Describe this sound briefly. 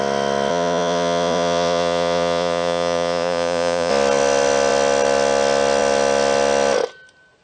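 Central Pneumatic 3-gallon oilless hot dog air compressor running its break-in with the regulator open, so the pump blows air through freely.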